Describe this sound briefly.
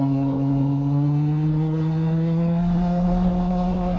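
Yamaha MT-09's three-cylinder engine through an Akrapovic exhaust, heard from on board while riding: the pitch climbs steadily under throttle and falls away as the bike slows, several times over, with brief dips where the throttle is closed or a gear is changed. A steady rush of wind and road noise sits underneath.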